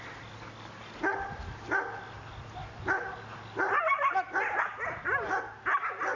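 A dog barking in excited bursts: a few single barks about a second apart, then a quick run of high barks and yips over the last few seconds.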